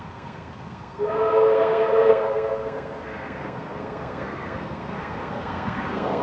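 Steam locomotive whistle blowing one steady blast of about a second and a half, a little over half a second in, over the faint rumble of the approaching engines.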